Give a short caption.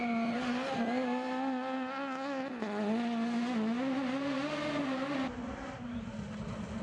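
Rally car engines accelerating hard, one car after another, with the revs climbing and dropping again and again through gear changes.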